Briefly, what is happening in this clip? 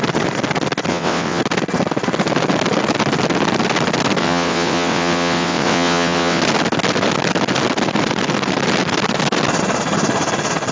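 Cabin noise of a UH-60 Black Hawk helicopter in flight: a loud, steady rush of rotor and turbine noise.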